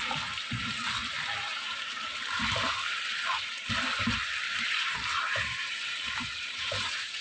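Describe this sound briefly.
Chicken pieces and a wet onion, garlic and tomato paste sizzling in hot oil in a pan.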